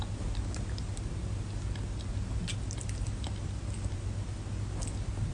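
Low steady hum and hiss of a quiet small room, with a few faint scattered clicks.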